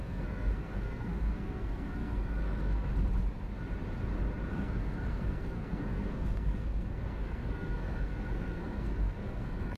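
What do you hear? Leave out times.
Steady low rumble of a car at motorway speed heard from inside the cabin: tyre roar on concrete pavement together with engine and wind noise, with a faint steady whine above it.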